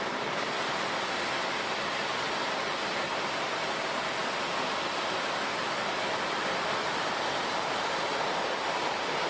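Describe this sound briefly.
Steady rushing noise of airliner jet engines, even throughout, with faint steady tones under the rush.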